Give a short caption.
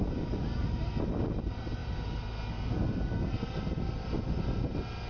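Diesel engines running steadily: a Swaraj 744 FE tractor idling close by and a Tata Hitachi excavator working as it loads soil, with uneven louder rushes of engine and hydraulic noise as the excavator's arm moves.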